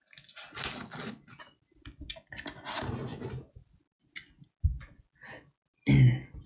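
Trading cards being handled and gathered up: scattered small clicks and a rustle of cards sliding over one another, then two dull thumps near the end, the second the louder.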